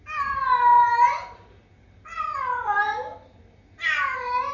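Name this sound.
cat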